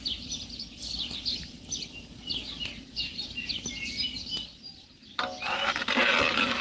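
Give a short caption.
Chickens clucking and calling.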